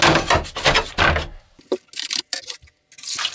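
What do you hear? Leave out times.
Handling noises and several clunks as a rusty sickle blade is set into a plastic trough.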